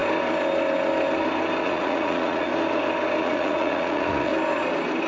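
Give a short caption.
Engine sound module in an RC Yak-12 model playing a simulated aircraft piston engine idling through its speaker, a steady mechanical running noise.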